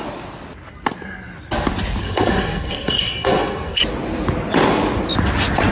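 Tennis rally: a string of sharp pops as rackets strike the ball and the ball bounces on the court, about eight in all, the loudest three in the second half, over faint court and crowd ambience.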